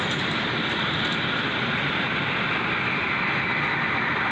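Espresso machine steam wand hissing steadily in a small pitcher of milk as it froths and heats the milk, growing slightly louder and brighter toward the end.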